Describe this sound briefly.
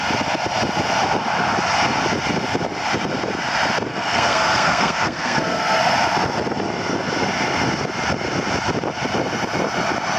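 Boeing KC-135 Stratotanker's jet turbofan engines running as the tanker moves along the runway: a steady roar.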